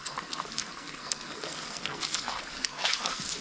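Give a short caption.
Landing net dipped into pond water and drawn through it: irregular splashing and dripping, with a knock as it starts.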